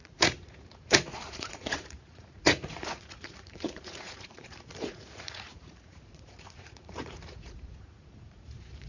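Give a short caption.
Hands squeezing, pressing and stretching glossy slime, making irregular clusters of sticky pops and crackles.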